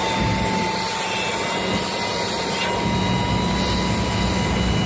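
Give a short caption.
Handheld power tool running steadily against the stem of a ship's main-engine exhaust valve during cleaning, its motor whine wavering and dipping briefly in pitch a few times as it is pressed into the work. A steady low machinery hum lies underneath.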